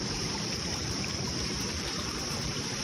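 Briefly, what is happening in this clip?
Shallow mountain river rushing steadily over rocks and boulders.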